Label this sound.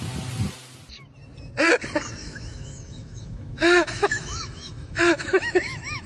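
voice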